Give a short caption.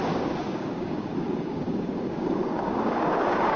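Sea surf washing onto a sandy beach.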